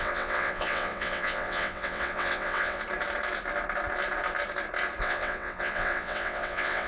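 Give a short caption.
Thin stream of tap water running and splattering, with a cat's quick lapping at the stream as fine rapid ticks.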